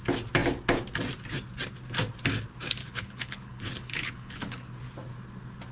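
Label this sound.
knife scraping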